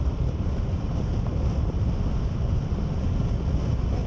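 Steady low rumble of road and wind noise from a car moving at speed, with wind buffeting the phone's microphone.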